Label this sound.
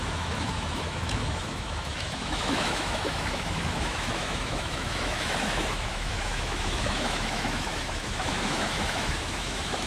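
water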